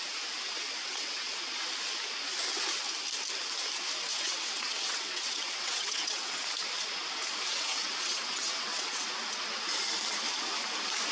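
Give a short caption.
Steady outdoor background hiss.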